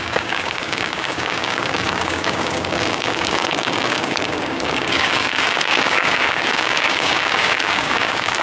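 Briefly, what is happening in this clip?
Bicycle tyres rolling over a gravel path: a steady gritty crunching hiss full of small stone clicks.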